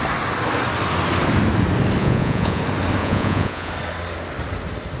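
Road traffic: motor vehicles passing close by on a busy road, swelling as one passes about two seconds in. The noise drops suddenly a little over halfway through.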